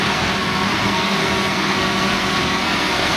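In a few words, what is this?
tractor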